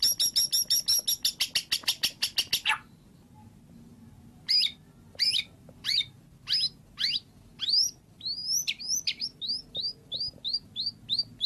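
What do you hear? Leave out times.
White-rumped shama (murai batu) singing. It runs through varied gliding whistled phrases.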